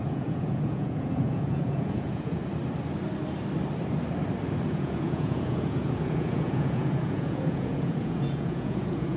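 Steady city traffic on a rain-soaked street: car, bus and motorbike engines running, with a constant hiss of rain and wet tyres over them.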